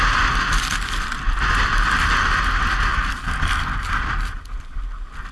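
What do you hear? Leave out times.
Steel runners of a sport toboggan scraping and hissing over the packed snow of a toboggan run.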